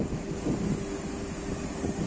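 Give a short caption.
Electric commuter trains running past at close range.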